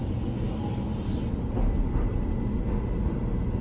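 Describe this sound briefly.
Keihan 800 series train of the Keishin Line running, heard from on board as a steady low rumble.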